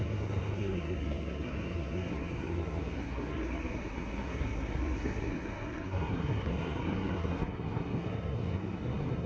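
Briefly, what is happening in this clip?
Triumph Tiger Explorer XRx's three-cylinder engine running at road speed under heavy wind rush, its note rising and falling as the motorcycle speeds up and eases off.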